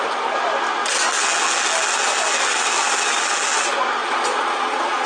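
Wire-feed (MIG) welder arc crackling as a weld is run on a sheet-steel rust repair panel for about three seconds, starting a little over half a second in. Two brief blips of the arc follow near the end.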